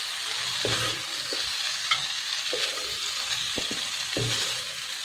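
Cooked shrimp sizzling steadily in hot oil in a nonstick wok, with a few light knocks and scrapes of a wooden spatula as the shrimp are lifted out.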